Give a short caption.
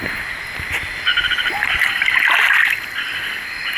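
Riverside night ambience: a steady rush of flowing stream water.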